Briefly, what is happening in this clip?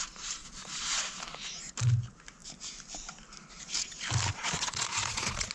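Foil food pouch crinkling and rustling in bursts as it is squeezed and handled while a toddler feeds from it, with a few sharp clicks in between.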